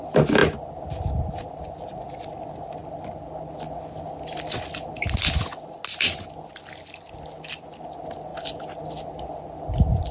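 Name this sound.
plastic case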